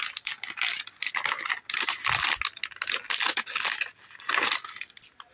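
Plastic wrapper of a Khazana candy packet crinkling and tearing as hands open it, in irregular crackles.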